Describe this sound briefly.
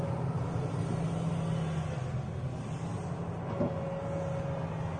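Hydraulic crawler excavator's diesel engine running steadily under load as it digs and swings.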